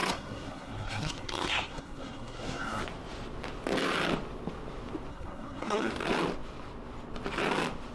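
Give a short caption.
Carpet being pulled up off the floor: a run of ripping and crackling noises as it tears free of the floor and its foam padding.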